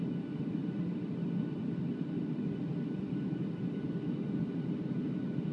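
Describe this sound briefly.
Steady in-flight cabin drone of a Boeing 737 airliner heard from a window seat over the wing: a deep, even rush of engine and airflow noise with a faint steady whine on top.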